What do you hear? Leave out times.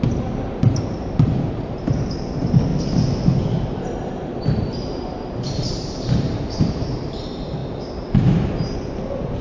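A basketball bouncing on a hardwood gym court as it is dribbled, with irregular sharp thumps, over the echoing hubbub of players running, and short high squeaks scattered through.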